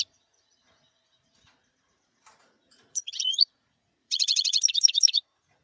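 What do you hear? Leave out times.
European goldfinch calling.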